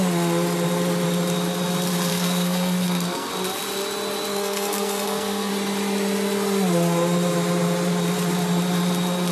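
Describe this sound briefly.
Bissell compact upright vacuum cleaner running steadily as it is pushed back and forth over a thick shag rug.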